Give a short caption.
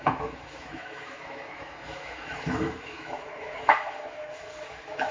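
A wire-mesh strainer stirs bean sprouts in an aluminium pot of boiling water: faint bubbling.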